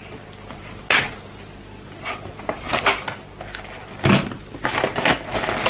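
A sharp click about a second in, then irregular rustling and crinkling as a printed paper label band is worked off a crocheted bag.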